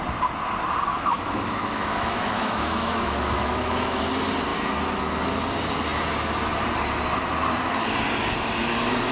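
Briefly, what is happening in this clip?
Several Rotax 125 Mini Max two-stroke kart engines racing together, their overlapping pitches rising and falling as the karts accelerate and lift off.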